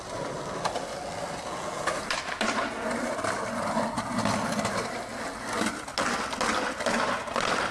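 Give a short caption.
Skateboard wheels rolling on concrete with repeated sharp clacks of the board and trucks hitting and riding a concrete ledge.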